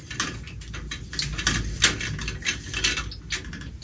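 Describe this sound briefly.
Irregular small clicks and rattles of hands working the wiring and fittings of a McDonnell & Miller No. 67 float-type low-water cut-off on a steam boiler as it is taken apart, over a low steady rumble.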